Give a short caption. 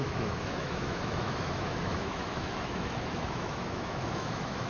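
Steady close rushing of a swollen mountain stream flowing over stones and gravel.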